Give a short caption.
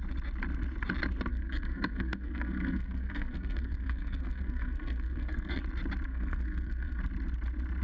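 Steady low rumble of wind and riding vibration on a camera mounted to a mountain bike's seatpost as the bike rolls over a dirt singletrack.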